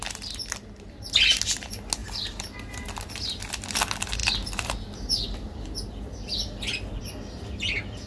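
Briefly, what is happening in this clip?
Crinkly plastic lollipop wrapper rustling and tearing as it is pulled open by hand, in a few loud bursts.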